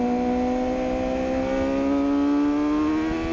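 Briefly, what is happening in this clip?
Sport motorcycle engine heard on board at track speed.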